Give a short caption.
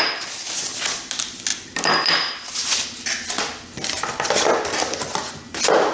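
Anodized aluminium side panels of a sheet-film carrier being handled and set down on a wooden table: a string of separate clacks and knocks, metal on wood and metal against metal.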